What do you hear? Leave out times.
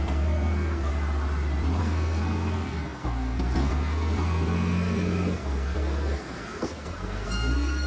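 Wheel loader's diesel engine running and working under load as the bucket digs into a pile of soil and lifts, its note dropping and rising a few times.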